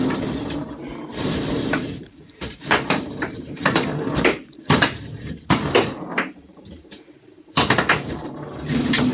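Foosball table in play: irregular sharp clacks and knocks as the ball is struck by the players and hits the table, with the rods rattling. There is a short lull about six and a half seconds in.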